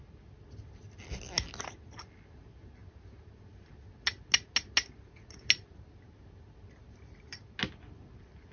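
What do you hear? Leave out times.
Small hard plastic toy parts clicking and tapping as they are handled: a miniature doll lipstick's cap and tube knocking together.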